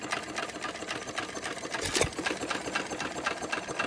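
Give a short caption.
1-1/2 hp Sandwich Cub hit-and-miss engine running on its own.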